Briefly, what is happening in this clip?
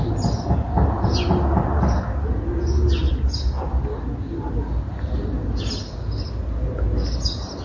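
Small birds chirping: many short, thin, high notes in quick irregular series, over a faint steady low rumble.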